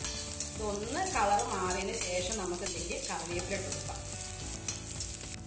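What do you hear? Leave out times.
Sliced shallots sizzling in hot oil in a cast-iron kadai, with a metal spoon scraping and stirring them against the iron.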